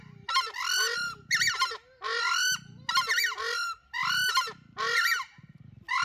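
A pair of southern screamers (crested screamers) giving their loud, high-pitched honking territory call, about ten calls in quick series with lower notes in the gaps, stopping near the end.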